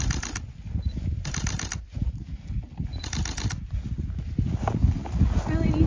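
A camera shutter firing in rapid bursts: three short runs of quick, even clicks, each about half a second long, a second or so apart.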